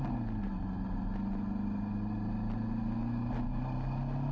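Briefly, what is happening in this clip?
Sport motorcycle engine under way, pulling through the gears.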